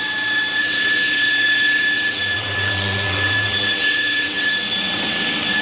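Sliding table saw running with a steady whine and cutting through a sheet of MDF board. The hiss of the cut rises about half a second in and eases off near the end.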